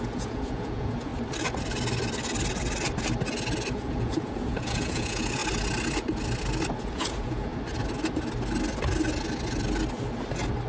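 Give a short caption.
Handling noises: scattered clicks and light knocks over a steady low hum.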